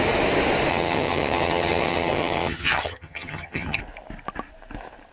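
Steady rushing of water spilling over a low weir; a little over two seconds in it drops abruptly to a muffled underwater hush as the action camera plunges below the surface, with a splash and scattered knocks and gurgles after it.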